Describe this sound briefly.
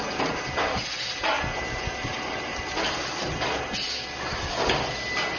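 Automatic thick-paste filling and packaging machine running.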